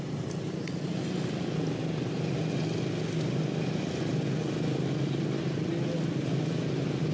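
A motor vehicle's engine running steadily, a low hum that grows gradually louder.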